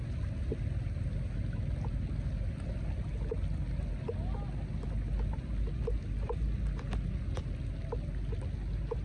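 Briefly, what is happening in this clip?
Heavy rain on a flooded road, with a steady low rumble underneath.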